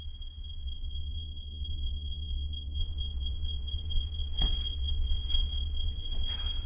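A steady high-pitched ringing tone, the ear-ringing effect after a firecracker blast, over a low rumble. A single faint knock comes about four and a half seconds in.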